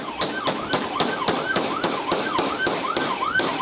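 Patrol car's siren yelping up and down, about three sweeps a second, under a rapid string of sharp gunshots, roughly four or five a second, as the suspect car flees.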